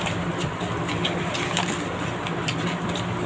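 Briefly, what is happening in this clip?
Two children eating rice and chicken with their hands.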